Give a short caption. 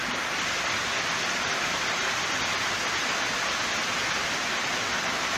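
Water pouring over the top of a dry dock gate in a steady, unbroken rush as the dock is flooded around a narrowboat.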